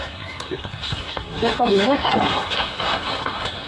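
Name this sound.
speech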